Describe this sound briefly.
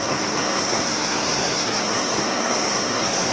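Fast mountain river rushing over rocks and boulders, a steady white-water roar, with a high, steady shrill note above the rush.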